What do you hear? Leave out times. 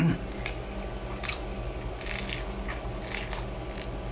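Close-miked eating: chewing with scattered small wet clicks and crunches, ending in a bite into crispy fried chicken.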